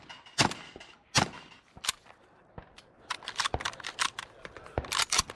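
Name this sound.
shotgun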